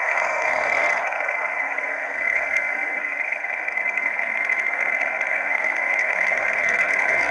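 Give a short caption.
Motorcycle engine running at road speed with wind rushing over a camera mounted on the bike, over a steady high-pitched whine.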